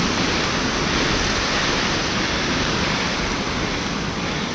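Steady rushing noise of sea surf and wind on the microphone, with no distinct calls or knocks.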